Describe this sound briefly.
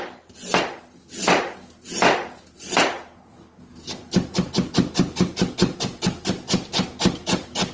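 Kitchen knife chopping vegetables on a plastic cutting board. Slow single cuts first.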